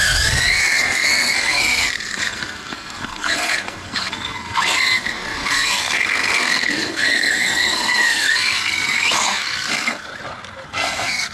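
High-pitched whine of a radio-controlled model's electric motors, rising and falling in pitch with the throttle, with a sharp rise near the end.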